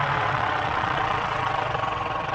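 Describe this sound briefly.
Turbocharged Swaraj 855 tractor's three-cylinder diesel engine running under load as it pulls a weighted cultivator through tilled soil.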